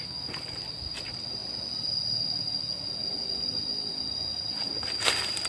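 A steady, high-pitched insect drone, with footsteps rustling through leaf litter and undergrowth and a brief crackle about five seconds in.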